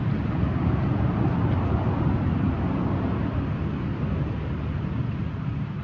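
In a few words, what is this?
motor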